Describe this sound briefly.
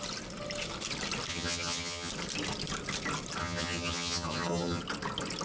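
Tap water running and splashing into a stainless steel sink as a gutted scorpionfish is rinsed clean of blood by hand.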